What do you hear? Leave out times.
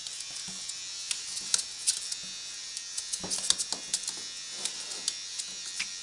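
A steady low electrical buzz and hiss.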